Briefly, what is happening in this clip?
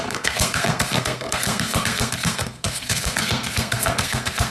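Deck of tarot cards being shuffled by hand: a fast, continuous run of card clicks.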